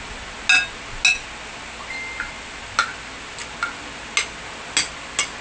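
Metal fork and spoon clinking against a ceramic plate and soup bowl while eating: about nine separate clinks. The two loudest, about half a second in, ring briefly.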